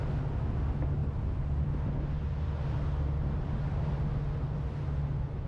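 Loud steady wind rushing over the microphone, with a low steady hum beneath it from a boat's engine running.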